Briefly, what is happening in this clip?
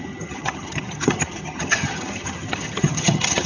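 Cardboard shipping box being opened by hand: flaps and packing rustling, with scattered sharp taps and crackles.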